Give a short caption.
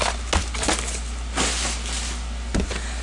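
Football trading card packs and boxes being opened and handled: crinkling and tearing of wrappers with irregular taps and knocks as cards and boxes are handled and set down.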